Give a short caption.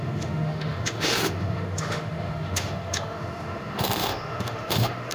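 Fingers mixing and scooping watered rice in steel bowls while he eats by hand, heard as irregular small clicks, scrapes and chewing sounds over a faint steady hum.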